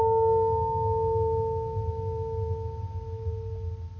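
The last plucked pipa note of a piece ringing out: one faint low tone with a weaker overtone above it, slowly fading away.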